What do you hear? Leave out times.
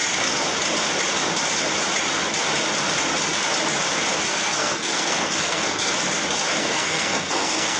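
Steady rain falling on an iron roof, a loud, even hiss with no pauses.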